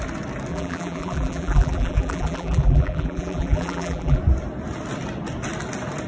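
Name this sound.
baking paper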